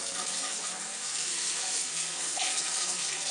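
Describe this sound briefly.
Shower running.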